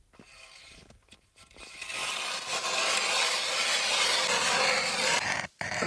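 Hand-cranked ice auger boring into lake ice, its blades making a steady rasping scrape. The scrape starts about half a second in, grows loud, and breaks off briefly near the end before carrying on.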